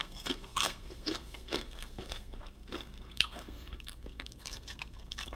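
A person chewing potato chips: a run of irregular crunches, with one sharper crunch about three seconds in.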